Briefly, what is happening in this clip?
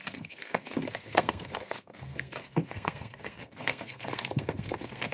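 A sheet of creased paper rustling and crinkling as it is folded and squeezed by hand, with many small irregular crackles. The paper is being crimped along its pre-creased lines, row by row, into an origami magic ball pattern.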